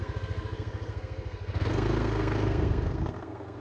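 Small motorcycle engine running with a steady low pulsing, then revved louder for about a second and a half from just under two seconds in before easing back.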